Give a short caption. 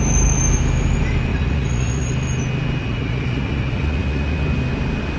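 Steady low rumble of road traffic in the background.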